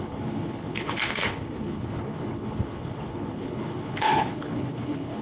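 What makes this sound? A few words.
airsoft pistol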